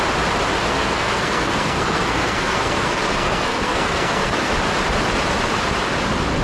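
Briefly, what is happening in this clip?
Steady rush of a mountain river's flowing water.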